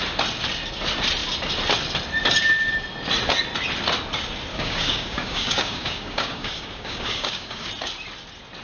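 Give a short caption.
HO-scale model trains running on the layout, their wheels clicking and clattering over the track joints.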